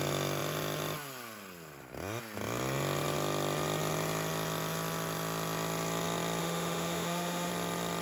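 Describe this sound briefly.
Stihl 011 AV two-stroke chainsaw on a test run.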